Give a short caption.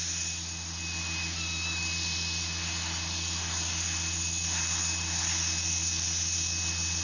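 Bitumen distributor's engine and pump running steadily, with the hiss of a hand spray lance spraying MC30 prime coat onto the road base.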